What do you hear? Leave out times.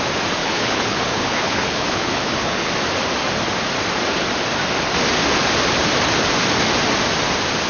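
Steady rush of a waterfall cascading over rock ledges.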